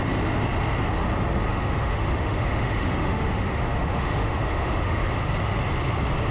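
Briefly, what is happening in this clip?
Motorcycle engine running under way over steady wind noise.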